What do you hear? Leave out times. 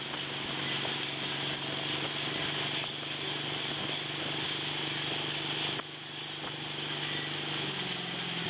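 MasterCraft tow boat's inboard engine running steadily under way, over a constant rush of wind and water.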